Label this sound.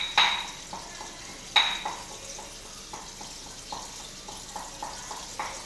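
aquarium bubbler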